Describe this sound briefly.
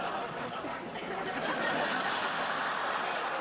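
Studio audience laughing, one long, steady wave of laughter.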